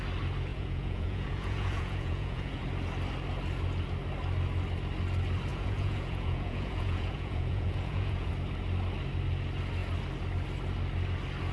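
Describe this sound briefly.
Steady low hum of a motorboat engine running at constant speed, with wind and water noise.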